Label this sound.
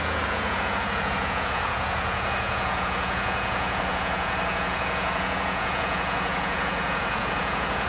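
motorcycle engine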